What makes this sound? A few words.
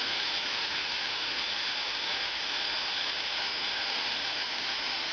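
power drill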